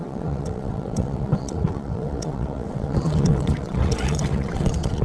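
Spinning reel being cranked against a hooked fish that is pulling hard: scattered light clicks over a faint steady hum, with water and wind noise around them.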